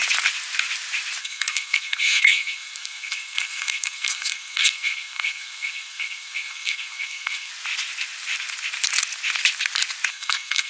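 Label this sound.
washi tape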